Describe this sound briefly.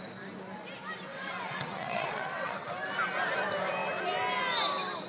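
Basketball players' sneakers squeaking on the hardwood court.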